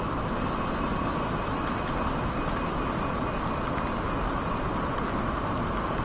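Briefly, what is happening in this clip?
Rapids of a fast-flowing river rushing over rocks: a steady, even roar of water.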